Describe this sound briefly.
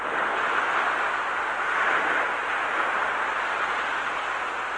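Small waves breaking and washing up a sand beach.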